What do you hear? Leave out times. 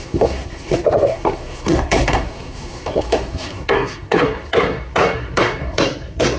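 Wooden mallet knocking the wedges into the through-tenons of a trestle table's legs and stretcher, tightening the joint.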